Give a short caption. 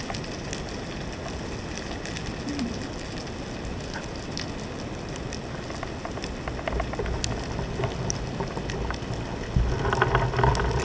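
Underwater ambience heard through a housed camera: a steady fine crackling of many tiny clicks.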